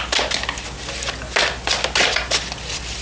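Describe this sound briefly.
A deck of oracle cards shuffled by hand, cards slapping together in a series of sharp, irregularly spaced snaps, about nine in all.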